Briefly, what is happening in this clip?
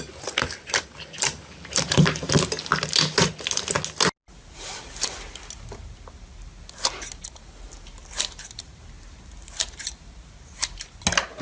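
Slime being squeezed, pressed and stretched by hand in a glass bowl.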